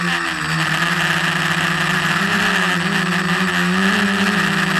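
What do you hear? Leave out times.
SK450 quadcopter's brushless motors and propellers buzzing loudly in flight, picked up by the camera on its own frame.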